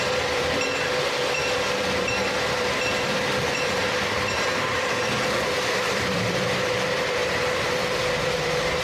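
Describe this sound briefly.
Electric model train running past on layout track: a steady rumble of wheels on rail with a constant motor hum.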